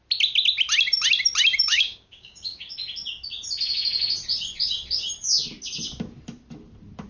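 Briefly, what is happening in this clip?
European goldfinch singing.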